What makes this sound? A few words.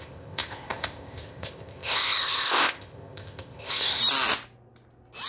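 cordless drill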